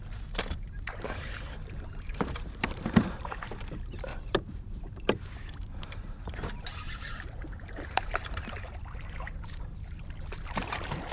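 Scattered light knocks and clicks of fishing gear handled aboard a plastic fishing kayak, over a low steady rumble.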